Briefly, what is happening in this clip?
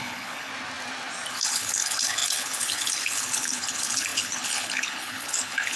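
Custard mixture of egg yolks, cream and milk poured through a fine-mesh metal sieve into a bowl.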